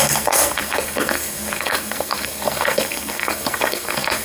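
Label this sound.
eating noodles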